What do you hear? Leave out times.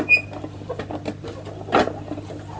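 Plastic teaching clock handled close to the microphone: light clicks and rattles as its hands are turned to a new time.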